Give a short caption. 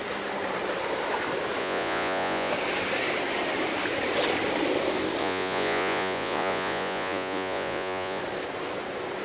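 Motorboat engine running steadily under way, with water rushing along the hull.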